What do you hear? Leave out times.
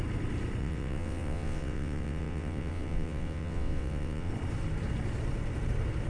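Hino Blue Ribbon City Hybrid city bus with a diesel-electric hybrid drivetrain, heard from inside the cabin as it pulls away and accelerates.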